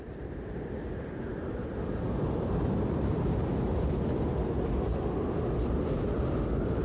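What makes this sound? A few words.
rumble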